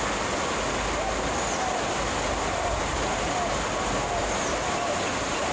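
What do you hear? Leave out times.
Garden ambience: a steady, high-pitched insect drone under a bird's short falling whistles, which come a few times.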